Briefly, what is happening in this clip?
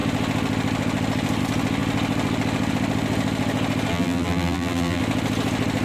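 Engine-driven circular sawmill running with its large blade spinning free, no wood in the cut: a steady, unchanging engine sound with the whir of the blade.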